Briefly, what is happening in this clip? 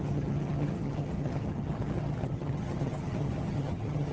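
Wind rushing over the microphone at high motorway speed on a Yamaha MT-07, steady throughout, with the bike's parallel-twin engine running evenly in top gear underneath.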